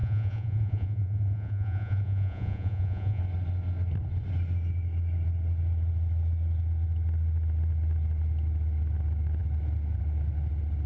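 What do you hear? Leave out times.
A car's engine running hard at track speed, picked up by a low-mounted onboard camera along with wind and tyre noise.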